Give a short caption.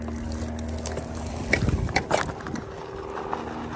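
Electric bike's QS273 hub motor whining steadily under way, with tyre and wind noise from riding a dirt track.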